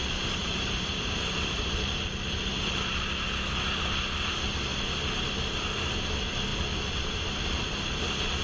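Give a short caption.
Motorcycle engine running at a steady cruising speed, with heavy wind rush over a helmet-mounted microphone.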